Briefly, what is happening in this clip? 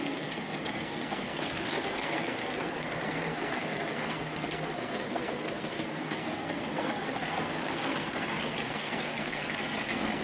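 Märklin HO-scale model trains running on the layout: the small electric motors make a steady whirr, and the wheels keep clicking over the track.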